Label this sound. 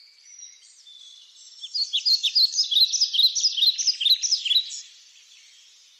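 bird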